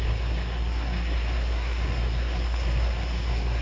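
Sno Bear's engine running with a steady low rumble, heard from inside the vehicle's cabin.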